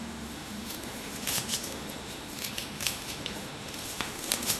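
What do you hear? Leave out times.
Frog skin being peeled off the carcass by hand.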